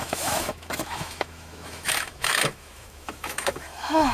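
Metal curtain grommets clinking and sliding on a tension rod, with curtain fabric rustling, in several short bursts. A brief falling tone near the end.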